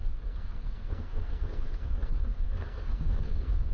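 Wind buffeting the microphone: a loud, irregular low rumble that gusts and eases.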